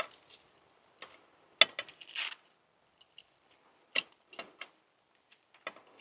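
A handful of scattered light clicks and clinks of metal tongs against a small portable grill as bratwursts are turned.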